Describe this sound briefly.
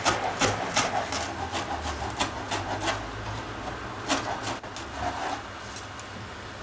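Large kitchen knife chopping fresh parsley on a cutting board.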